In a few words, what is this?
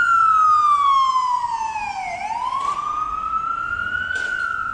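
siren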